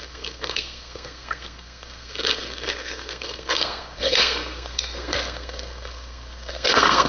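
Utility knife blade cutting and prying the old crepe rubber sole away from a Clarks Wallabee boot, giving scattered sharp crunching clicks as the glued rubber tears loose, with a louder cluster near the end.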